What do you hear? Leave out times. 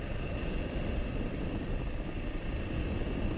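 BMW F750 GS parallel-twin engine running at road speed, heard over heavy wind rush on the microphone.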